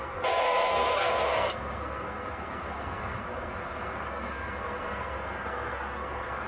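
A short burst of radio static with a steady tone in it comes about half a second in and lasts just over a second, starting and stopping abruptly. Under it is the low rumble of an electric commuter train approaching.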